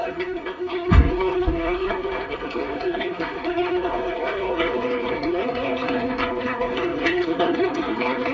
Stazione Topolo 1999, resonance ensemble, Italy